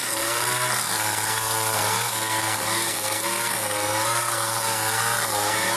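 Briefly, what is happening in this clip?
Two-stroke chainsaw cutting wood at high revs, its engine pitch wavering as the chain bites.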